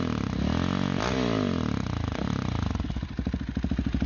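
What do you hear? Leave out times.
Husqvarna 701 Supermoto's single-cylinder engine idling.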